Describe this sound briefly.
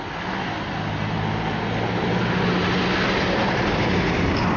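A motor vehicle's engine passing close by.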